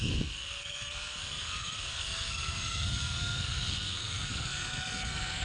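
Zipline trolley pulley running down the steel cable: a steady whine that rises slowly in pitch as the rider gains speed, over loud wind rushing on the microphone.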